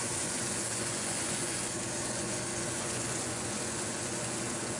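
Pindang fish frying in hot oil in a pan, a steady sizzle, with a steady low hum underneath.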